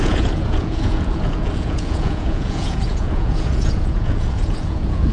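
Steady wind noise on a bike-mounted action camera's microphone over the rumble of a fixed-gear bicycle's tyres rolling on brick pavers.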